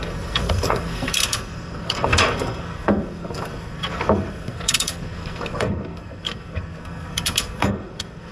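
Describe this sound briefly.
Ratchet being worked to tighten a cargo tie-down.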